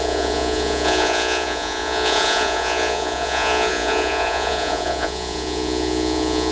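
Bench grinder running steadily while the end of an end mill, held in a sliding fixture, is ground against the wheel in a few short scraping passes. The grinding stops about five seconds in, leaving only the grinder's steady hum.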